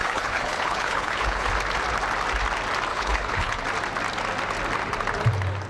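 Theatre audience applauding, many hands clapping together, fading out at the end.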